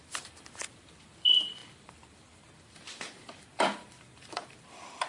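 Light clicks and taps as a hand handles the motorcycle's plastic ram-air duct and fairing, with one short high squeak about one and a half seconds in and a sharper knock near four seconds.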